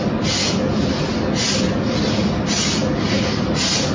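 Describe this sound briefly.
Bhastrika (bellows breath) pranayama.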